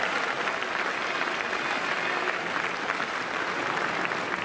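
Crowd applauding, a dense, steady patter of many hands clapping at once.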